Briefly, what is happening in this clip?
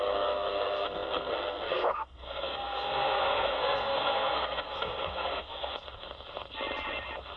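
Shortwave AM reception on a CommRadio CR-1 receiver as it is tuned across the bands: steady hiss and static with short whistling tones coming and going. The sound briefly cuts out several times.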